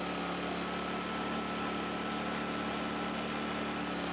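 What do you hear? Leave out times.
Fuji Micro 5200i generator's small petrol engine running steadily.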